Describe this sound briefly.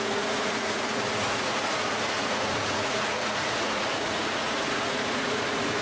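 Lionel O gauge model train running along three-rail track: a steady rushing rumble of wheels and motor, with a faint hum that comes and goes.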